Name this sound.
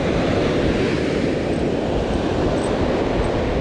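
ocean surf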